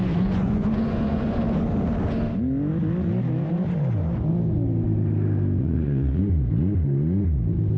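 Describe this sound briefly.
Turbocharged Yamaha Sidewinder snowmobile running at speed, its engine a steady drone under heavy wind rush on the microphone.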